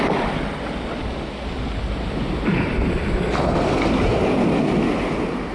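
Wind buffeting the microphone over surf breaking on the beach, the noise swelling louder about three and a half seconds in.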